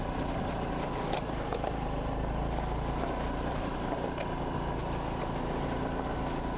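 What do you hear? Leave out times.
Honda Lead 125 scooter's single-cylinder engine running under way, with wind and road noise.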